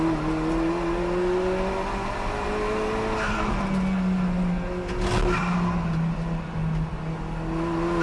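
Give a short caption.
Alfa Romeo 4C race car's turbocharged four-cylinder engine under hard driving, heard loud from inside the cockpit.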